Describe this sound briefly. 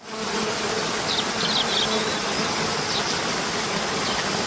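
Steady rush of a waterfall with a buzzing insect drone and a few short, high rising chirps.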